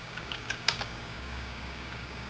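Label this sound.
computer keyboard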